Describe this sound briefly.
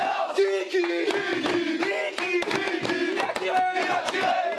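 A group of footballers chanting and shouting together in a dressing room, many voices held loud and steady on a chant, with sharp slaps throughout.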